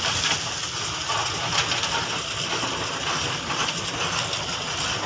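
KSRTC bus's diesel engine running steadily under way, with road noise and scattered short rattles.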